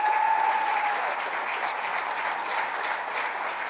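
Audience applauding, with one held, slightly rising note sounding over the clapping during the first second.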